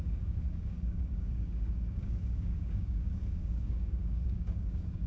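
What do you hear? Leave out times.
Low, steady rumble of an Airbus A380 heard from inside the cabin as the airliner rolls on the ground with its engines running, slowly growing louder.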